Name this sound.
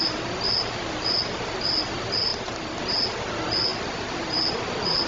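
cricket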